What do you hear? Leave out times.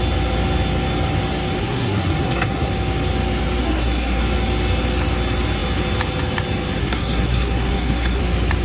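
Steady machine hum and hiss in a workshop, with a few faint steady tones and a couple of faint clicks.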